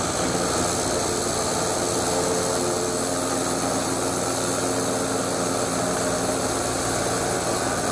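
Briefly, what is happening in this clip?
13-horsepower high-pressure washer running steadily under load: a continuous engine drone with the hiss of its double-barrel water jets blasting plywood.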